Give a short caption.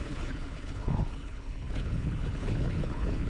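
Wind buffeting the camera's microphone and mountain-bike tyres rumbling over a loose dirt trail on a fast downhill run, with occasional knocks from bumps and brief whines that come and go.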